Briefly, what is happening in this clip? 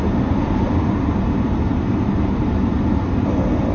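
Steady low rumble inside a running car's cabin.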